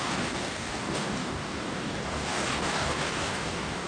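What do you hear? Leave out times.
Small waves washing and lapping at the shore's edge.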